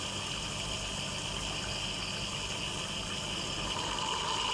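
Tap-water aspirator running steadily, a continuous rush of water pulling vacuum on a Büchner filtration. A second, lower hiss joins about four seconds in.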